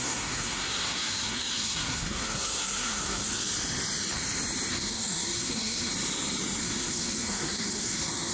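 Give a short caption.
Helicopter running on the ground close by with its rotor turning.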